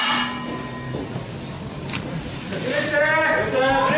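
Wrestling ring bell struck once, its tone ringing on for about a second, the signal that the match is under way. A voice shouts near the end.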